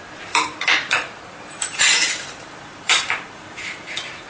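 A spoon clinking and tapping against stainless-steel bowls and small containers while paste and spices are scooped out and added: about a dozen short, irregular clinks, some with a brief metallic ring.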